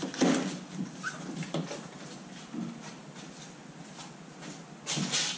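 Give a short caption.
Hand handling of a Jeep Wrangler hardtop's rear trim being pulled off: irregular rubbing, scraping and clicking of rubber and plastic against the body.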